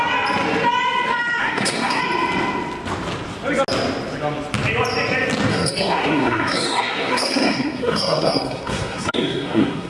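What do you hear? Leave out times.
Basketball game sounds in a large gym: a ball bouncing on the hardwood court among scattered impacts, with players' voices running underneath.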